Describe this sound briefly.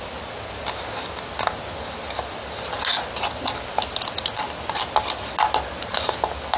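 Origami paper being folded and creased by hand: faint, irregular crisp crinkles, rustles and clicks of stiff paper, coming in scattered clusters.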